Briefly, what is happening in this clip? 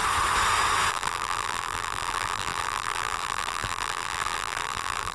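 Steady background hiss with a low hum underneath, unchanging throughout, with no other sound on top.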